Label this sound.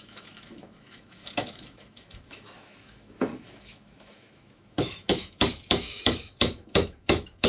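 hammer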